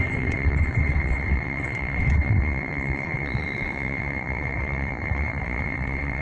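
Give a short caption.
Crickets at dusk, one steady unbroken high trill.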